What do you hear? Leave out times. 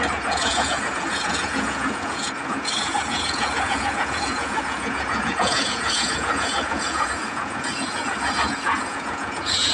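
Wood lathe running steadily while a hand-held chisel cuts grooves into a spinning wooden spindle.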